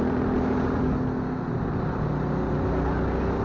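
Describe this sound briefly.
Motorcycle engine running steadily while climbing, with wind and road noise.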